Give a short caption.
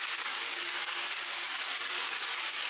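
N-gauge model trains running on plastic viaduct track: a steady dense rattle of small metal wheels on the rails, with a faint hum from the motors.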